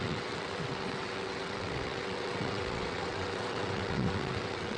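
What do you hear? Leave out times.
Outdoor wind noise.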